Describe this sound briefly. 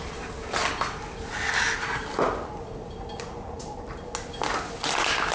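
Foil freeze-dried meal pouch being torn open and opened by hand.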